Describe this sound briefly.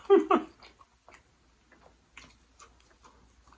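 Close-miked mouth sounds of a person eating a seafood boil.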